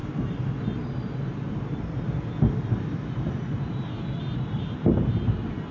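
Aerial fireworks display: a continuous low rumble of bursting shells, with two louder booms, one a little under two and a half seconds in and one about four and a half seconds in.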